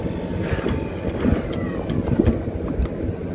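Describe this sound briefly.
Fishing boat's engine running steadily, a continuous low hum.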